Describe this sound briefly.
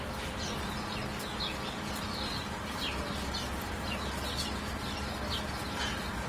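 Cheap single-bevel (chisel-ground) knife blade being stroked back and forth on a wet sharpening stone, a repeated scraping, while birds chirp over a steady low hum.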